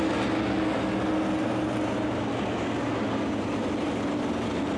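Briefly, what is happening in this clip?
A field of USRA B-Modified dirt-track race cars with V8 engines running at speed around the oval, several engine notes overlapping in a steady din.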